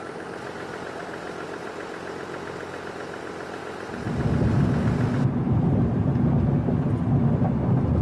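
Pickup truck engine idling with a fine rapid ticking. About four seconds in it gives way to the louder, deeper rumble of the truck driving on the road, heard from inside the cab.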